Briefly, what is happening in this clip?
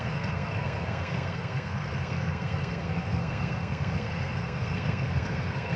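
Yanmar rice combine harvester running as it cuts and threshes ripe rice: a steady engine-and-machinery drone with a faint high whine, slowly growing fainter as the machine works away.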